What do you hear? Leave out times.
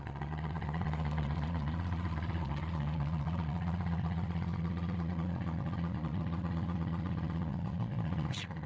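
Evinrude two-stroke outboard motor running out of the water on a garden-hose flush during winterizing.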